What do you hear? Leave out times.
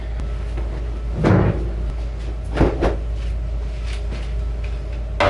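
Laundry and clothes hangers being handled.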